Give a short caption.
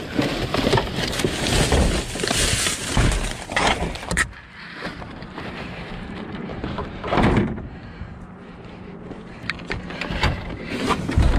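Plastic trash bags and food packaging rustling and crinkling as hands dig through a dumpster, with irregular knocks and crackles.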